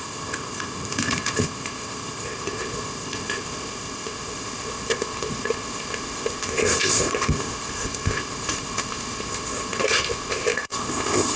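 Scattered small plastic clicks and handling taps from the speed-control knob of a KATO Power Pack Hyper DX being turned by hand, with two louder clicks about seven and ten seconds in.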